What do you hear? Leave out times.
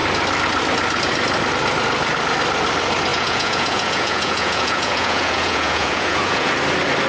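Steady, loud mechanical noise of assembly-line machinery.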